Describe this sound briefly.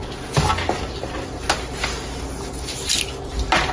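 Hands handling objects: irregular knocks, clicks and rustles, some sharp, over a steady low hum.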